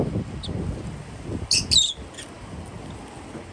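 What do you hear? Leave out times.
A flock of rosy-faced (peach-faced) lovebirds calling: short, sharp, high-pitched chirps and squawks, singly and in quick clusters at irregular intervals.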